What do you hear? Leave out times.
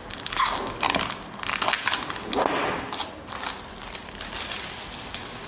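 Thin clear plastic shrink wrap crinkling and crackling as it is pulled off a cardboard box.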